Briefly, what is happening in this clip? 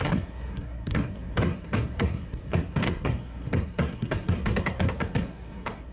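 Fireworks display: aerial shells bursting in quick, irregular runs of sharp bangs.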